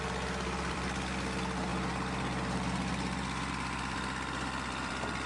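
Backhoe loader's engine running steadily as it tows a car out of shallow lake water.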